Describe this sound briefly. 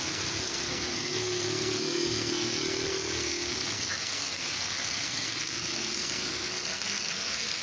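Heavy monsoon rain pouring steadily.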